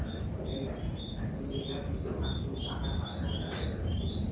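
Vintage Wehrle alarm clock's brass mechanical movement ticking with fast, even ticks, alongside short, high bird chirps.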